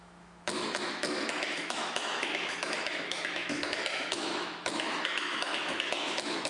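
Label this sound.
tap shoes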